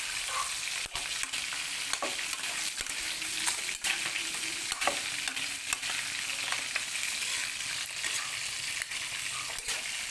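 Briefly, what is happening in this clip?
Diced mushrooms, potatoes, carrots and eggplant sizzling in a wok, with a steady hiss and frequent sharp scrapes and taps as a spatula stirs them against the pan.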